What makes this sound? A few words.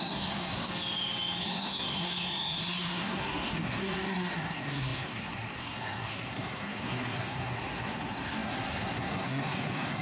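garbage truck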